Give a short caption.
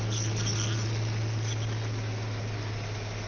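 Caterpillar Challenger MT875 tracked tractor's diesel engine running under load as it pulls a scraper, heard from inside the cab as a steady deep drone.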